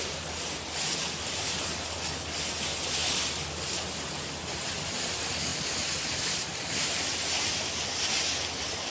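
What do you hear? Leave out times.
Motorboat engine running steadily under way, a constant low hum, with water rushing past the hull and wind buffeting the microphone.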